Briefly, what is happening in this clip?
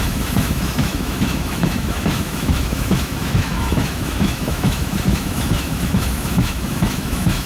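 Riding inside a moving passenger railroad coach: a steady low rumble of the running gear.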